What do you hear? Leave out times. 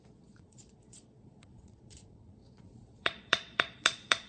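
Small metal carburetor parts being handled during disassembly.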